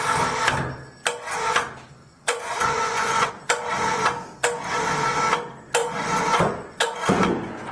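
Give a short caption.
Electric cable hoist running in short stop-start runs with a steady hum, slowly lowering an old wooden attic-stair unit on its wire rope, with repeated clicks and knocks between and during the runs.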